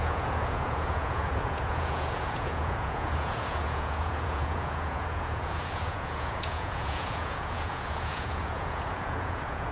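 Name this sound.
ambient noise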